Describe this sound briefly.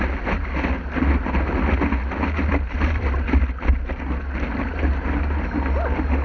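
Water rushing and splashing along a surfboard as it rides a broken wave, with heavy wind and water rumble on a camera mounted on the board's nose.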